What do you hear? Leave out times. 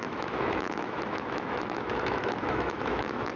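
Fireworks display going off without pause: a dense, rapid run of crackling reports and bangs.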